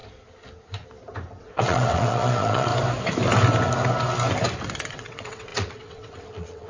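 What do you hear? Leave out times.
Electrolux LAC17 top-loading washing machine agitating a load of jeans with its impeller.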